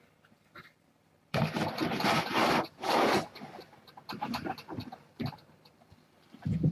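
Kittens playing and scuffling on a rug and against a small cardboard box. A burst of loud scratchy rustling starts about one and a half seconds in and lasts about two seconds, followed by lighter scattered scuffs and taps.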